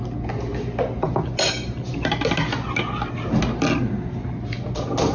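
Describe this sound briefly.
Scattered clinks and scrapes of a metal fork against a ceramic plate while eating rice.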